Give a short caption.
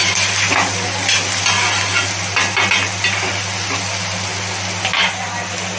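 Metal spatula scraping and clinking against a kadhai as chopped bottle gourd is stirred.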